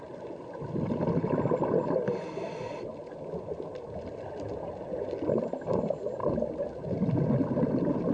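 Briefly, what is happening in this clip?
Scuba regulator breathing heard underwater.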